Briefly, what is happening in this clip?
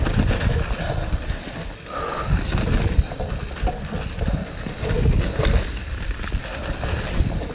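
Mountain bike ridden over a rough trail: a continuous rumbling rattle of tyres and frame over dirt and stones with scattered knocks, and wind buffeting the camera microphone.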